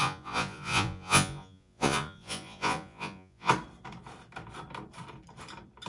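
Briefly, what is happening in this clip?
Phillips screwdriver unscrewing the CPU cooler heat-sink screws on a desktop motherboard: a run of irregular light clicks and ticks from the bit and screws, with a few louder sharp clacks.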